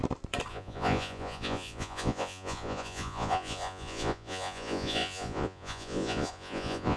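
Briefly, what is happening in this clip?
Close-miked crunching and chewing of crumbly frozen ice, with a metal spoon clinking and scraping against a metal bowl in many sharp clicks.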